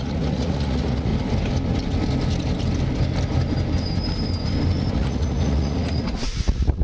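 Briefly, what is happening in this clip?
Two diesel road-switcher locomotives running steadily as they move a string of freight cars slowly around a curve, the cars rolling over the rails.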